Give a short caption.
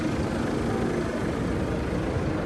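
A motor vehicle's engine running steadily, with a low hum over the noise of a city street.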